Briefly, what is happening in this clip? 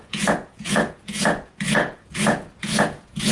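Food being prepared on a wooden cutting board: a run of about a dozen even knife strokes, a quick flurry of strokes.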